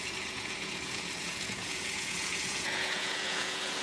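Ground turkey sizzling as it browns in a pot while it is stirred, with a faint steady hum underneath; the sizzle grows louder a little past halfway.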